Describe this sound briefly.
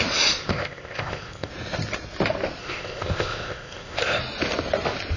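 Fuel cell bladder being folded and pushed down into a welded metal fuel cell can by hand.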